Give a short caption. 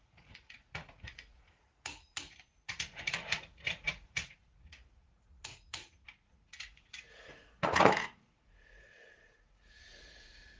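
Socket wrench clicking with metal-on-metal clicks and clanks as the main bearing cap nuts on a Mini engine block are tightened down over the crankshaft.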